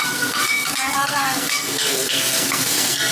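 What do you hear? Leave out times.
A few quiet knocks.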